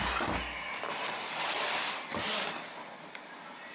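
A white polycarbonate MacBook being handled and turned over on a desk: a knock with a low rumble about half a second in, then a few clicks and sliding rubs, growing quieter near the end.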